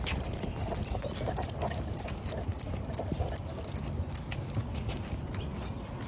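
A basset hound's claws clicking and paws tapping irregularly on a concrete sidewalk as it walks, over a low steady rumble.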